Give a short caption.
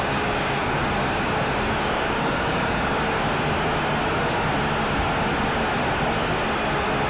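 A small JJRC H8C quadcopter's motors and propellers, heard through its own onboard camera: a loud, steady whir with a faint wavering whine.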